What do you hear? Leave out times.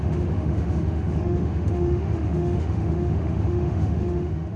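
Steady drone of a Massey Ferguson 5S.145 tractor pulling a Massey Ferguson 1842S small square baler through wheat straw, heard from inside the tractor cab.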